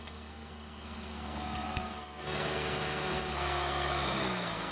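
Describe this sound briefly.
Direct-injection (GDI) car engine running at raised revs during an intake-cleaner treatment.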